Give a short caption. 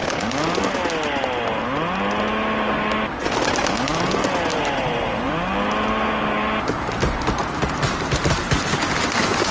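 Experimental sound-art collage.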